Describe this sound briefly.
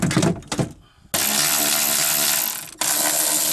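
Milwaukee M12 3/8-inch cordless ratchet running in four short bursts of steady motor whine, backing out and loosening the 8mm bolts that hold a power window regulator.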